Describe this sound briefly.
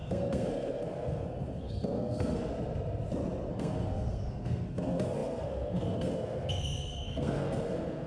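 Squash rally.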